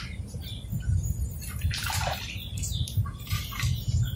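Water splashing and sloshing in a few short bursts as a fish is tipped from a landing net into a mesh keep net sitting in pond water.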